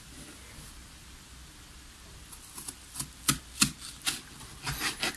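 Small kitchen knife slicing strawberries on a plastic cutting board: several faint, sharp taps of the blade on the board in the second half, after a quiet stretch.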